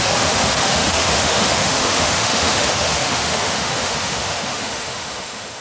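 Water pouring over a wide, low rock-ledge waterfall into a creek pool: a steady rushing hiss that fades out toward the end.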